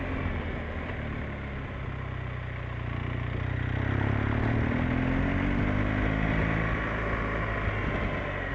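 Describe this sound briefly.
Motorcycle engine running under way, its pitch rising and falling as the throttle opens and closes.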